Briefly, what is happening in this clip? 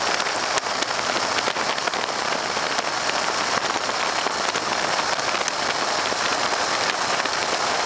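Steady, loud rush of slipstream wind and engine noise in the open cockpit of a Stearman PT-13 biplane in flight, an even roar with no change in pitch or level.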